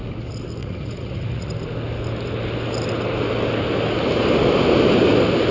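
Surf washing up the beach, a rushing hiss that swells to a peak about five seconds in and then begins to ebb.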